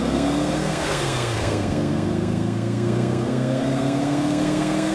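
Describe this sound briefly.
1960 Porsche 356 B's air-cooled flat-four engine accelerating up through the gears.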